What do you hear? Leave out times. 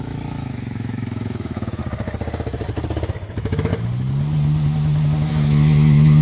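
Trail motorcycle engine getting louder as the bike rides along a dirt trail toward the listener, its revs rising and falling as the throttle is worked.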